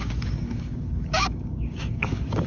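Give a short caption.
Block of Sahara dry floral foam in soapy water, giving scattered small crackles and clicks.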